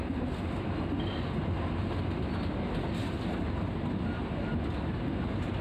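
Passenger train coach running at speed, heard from inside the car: a steady, low-heavy running noise of wheels on the rails.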